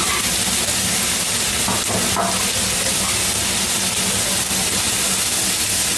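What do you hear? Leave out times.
Finely chopped onions frying in hot oil in a kadai, a steady sizzle.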